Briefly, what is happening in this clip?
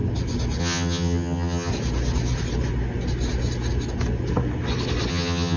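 A black felt-tip marker scratching on paper in short, irregular strokes.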